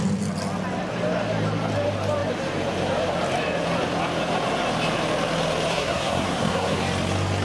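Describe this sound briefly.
Engines of vintage rally cars running at low speed as they pass close by, a steady low hum, with the chatter of a crowd of onlookers over it.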